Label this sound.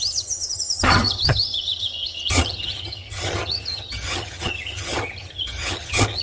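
cow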